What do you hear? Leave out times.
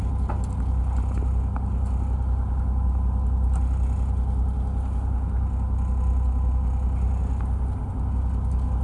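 Fishing boat's engine running steadily as a low rumble, with a faint steady hum over it and a couple of light clicks.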